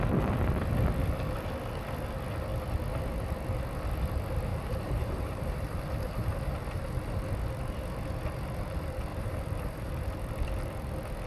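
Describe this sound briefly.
BMX bike being ridden.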